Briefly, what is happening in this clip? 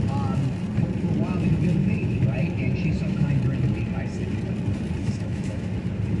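Car cabin noise at highway speed on a wet road: a steady low rumble of tyres and engine, with muffled radio talk underneath.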